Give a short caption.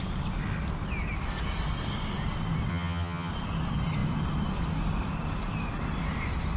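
Small birds chirping and whistling at intervals over a steady low outdoor rumble.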